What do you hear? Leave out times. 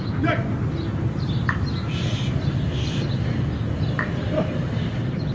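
Outdoor ambience.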